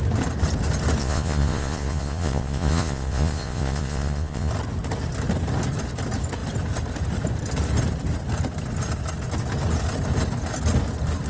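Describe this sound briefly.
Steady vehicle engine and tyre drone heard from inside the cab while driving on a rough unpaved dirt road, with scattered jolts and rattles from the bumpy surface.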